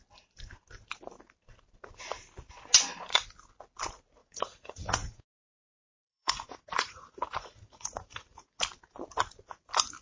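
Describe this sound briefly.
Close-miked eating: wet chewing, smacking and crunchy bites of roti and chicken curry eaten by hand.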